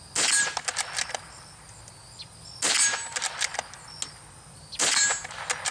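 Marlin Model 25 bolt-action .22 LR rifle fired three times, about two and a half seconds apart, each shot followed by a quick run of clicks as the bolt is worked to eject the spent case and chamber the next round.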